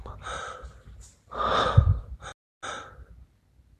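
A person breathing out heavily close to the microphone, several breathy exhales, the longest and loudest about two seconds in. The sound cuts out completely for a moment just before three seconds.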